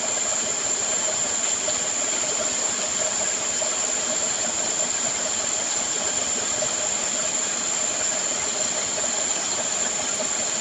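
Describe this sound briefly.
Steady rushing hiss of slurry pouring from two pipes through cloth filter bags into a concrete sump as gold-processing tanks are emptied, with a constant high-pitched whine over it.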